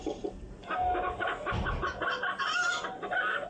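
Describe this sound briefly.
Flock of Brahma chickens clucking, many short clucks and calls overlapping one another.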